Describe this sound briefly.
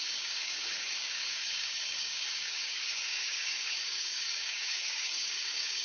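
Benchtop belt and disc sander running, with a drilled pine block pressed onto its moving belt at times: a steady high hiss.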